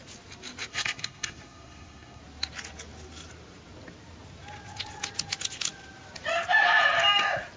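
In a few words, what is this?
rooster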